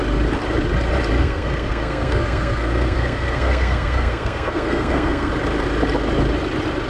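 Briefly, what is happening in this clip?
Hero XPulse 200's air-cooled single-cylinder engine running steadily as the motorcycle rides slowly over a rough, rocky dirt track.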